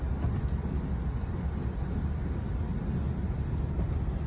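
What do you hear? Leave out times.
Box Chevrolet Caprice's exhaust at idle, a steady low drone with a few held tones.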